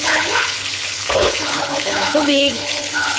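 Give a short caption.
Fish sizzling as it fries in oil and sauce in a nonstick pot, with the clicks and scrapes of tongs turning the pieces.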